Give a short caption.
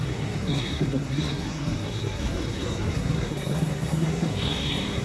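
Road traffic noise.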